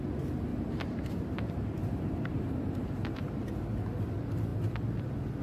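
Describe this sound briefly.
Steady low rumble of city traffic, with a scattering of short faint ticks.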